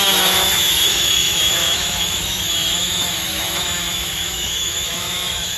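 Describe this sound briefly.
Small toy quadcopter drone flying overhead, its propellers buzzing with a whine that wavers up and down in pitch as the motors speed up and slow down.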